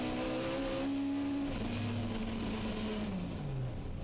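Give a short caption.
Toyota Starlet rally car's engine heard from inside the cockpit, driven hard with the pitch climbing and dropping back repeatedly.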